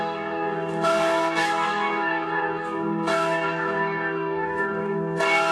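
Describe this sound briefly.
Several church bells ringing together in a full peal, strokes falling at uneven intervals over a steady hum of their overlapping tones.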